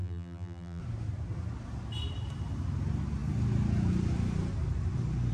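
A motor vehicle passing on the road, its engine rumble swelling to its loudest about three and a half seconds in.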